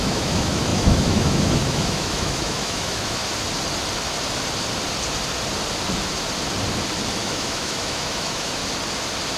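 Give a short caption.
Steady rain hissing down.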